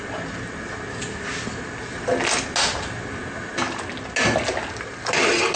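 A wire-mesh skimmer clinking and knocking against a metal pot as it stirs snow peas in blanching water, about eight sharp knocks starting about two seconds in.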